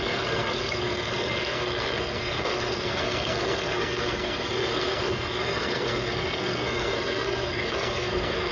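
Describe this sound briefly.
Horizontal metal-cutting band saw running steadily, its blade slowly feeding down through a metal tube under the saw arm's own weight.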